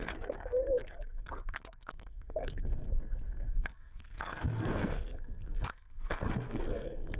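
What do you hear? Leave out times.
Underwater rushing and gurgling of bubbles heard through a GoPro camera held beneath the spring's surface after a plunge.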